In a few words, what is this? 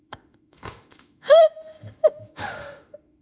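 vocal sound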